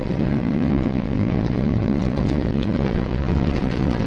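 Automatic car wash going over the car, heard from inside the cabin: rotating wash brushes and water spray beating steadily on the windshield and body, a loud continuous rumble with scattered small ticks.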